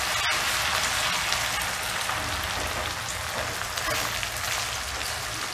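Chopped onions, garlic, ginger and green chillies sizzling steadily in hot oil in a metal kadhai while being stirred with a spatula, a constant frying hiss with small crackles.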